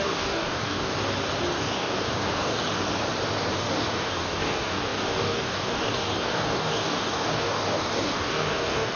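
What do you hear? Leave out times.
Rushing mountain stream pouring over rocks and a small waterfall in a narrow canyon: a steady, dense water noise with no breaks.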